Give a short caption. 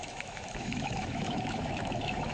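Steady low rumble and hiss of deep-sea remotely operated vehicle machinery.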